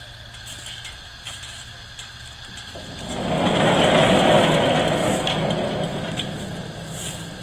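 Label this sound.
sawmill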